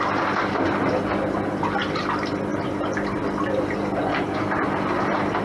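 Hands splashing and sloshing in a shallow tank of seawater while rummaging among live crabs, with small irregular splashes and drips, a sharper splash about half a second in and another near the end. A steady low hum from the tank's pump system runs underneath.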